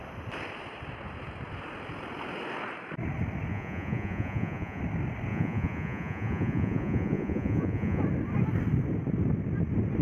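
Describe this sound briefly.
Sea surf washing and breaking in the shallows, a steady rush.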